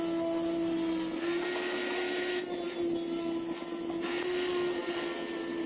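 Table saw running with a steady whine while its blade rips a wooden plank, the cutting hiss swelling for a second or so at a time as the board is pushed through.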